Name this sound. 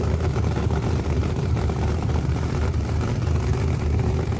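car engine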